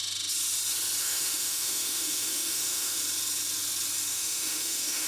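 Small homemade disc sander running; about half a second in, a block of wood is pressed against the spinning sanding disc and a steady sanding hiss sets in and continues.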